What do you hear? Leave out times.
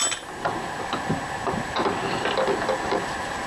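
Light metallic clicks and clinks of steel parts and tools being handled against a cast-iron Clausing lathe apron, scattered and irregular.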